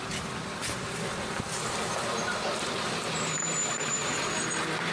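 School bus engine running steadily at low speed, a low hum, with a few faint clicks.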